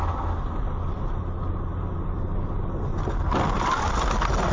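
Moving road vehicle: steady, loud engine and road noise, heaviest at the low end, with a brief swell of hiss about three and a half seconds in.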